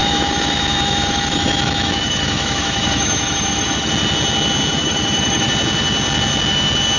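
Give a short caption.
CH-47 Chinook helicopter heard from on board, its twin turboshaft engines and rotors running steadily in flight.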